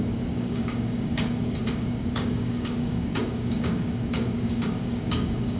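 Sharp ticks at an even pace, about two a second, over a low steady hum.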